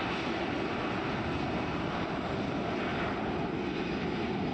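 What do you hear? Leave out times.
Airliner engines running up with a rising whine.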